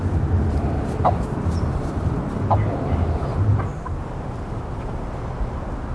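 Backyard chicken clucking: a few short, sharp clucks, two louder ones about a second and a half apart. Under them runs a low rumble that eases off about three and a half seconds in.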